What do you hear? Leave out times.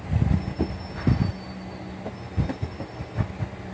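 Hands handling wires and plastic parts inside a ride-on toy car's body: irregular low knocks and rustles.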